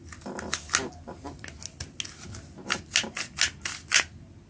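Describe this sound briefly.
A plastic 3x3 Rubik's cube being twisted by hand: its layers click and clack irregularly as they turn.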